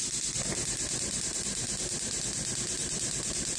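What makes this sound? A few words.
gas stove igniter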